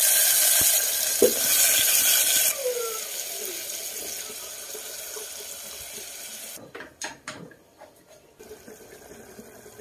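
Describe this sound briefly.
Utensils clink and knock against a metal cooking pot.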